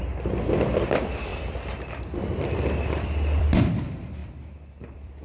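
Open wood fire under a cast-iron cauldron crackling, with two sharp cracks, the louder one just before three and a half seconds in, over a low rumble.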